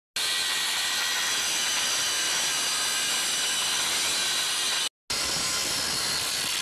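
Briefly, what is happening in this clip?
Angle grinder with a cutting disc running under load, cutting through the metal fixings between an old window frame and concrete, with its pitch wavering as the disc bites.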